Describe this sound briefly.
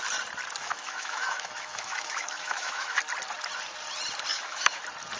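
Water rushing and splashing past the hulls and foils of a small radio-controlled hydrofoil trimaran under sail.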